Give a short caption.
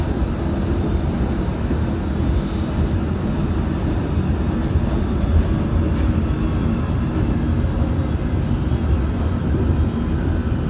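London Underground S8 stock train running along the line, heard from inside the carriage: a steady low rumble with a few light clicks.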